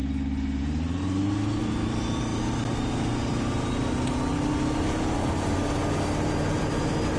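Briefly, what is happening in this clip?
Kitfox light aircraft's engine and propeller running steadily at low power, heard from the cockpit.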